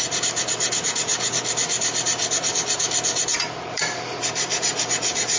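Mill file draw-filing a steel rifle barrel flat to dress a touch-hole liner flush, in rapid, even scraping strokes. The strokes break off briefly around four seconds in, with a single sharp click, then start again.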